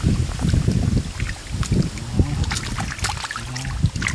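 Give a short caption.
Shallow muddy water sloshing and splashing as hands dig through the mud, with small, sharp splashes scattered throughout.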